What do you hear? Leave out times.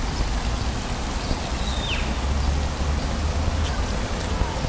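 Steady outdoor background noise: a dense, even hiss over a heavy low rumble.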